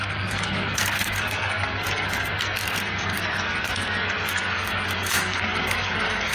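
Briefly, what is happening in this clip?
Light clicks and taps of metal parts being handled as a front sprocket is fitted onto a motorcycle's countershaft.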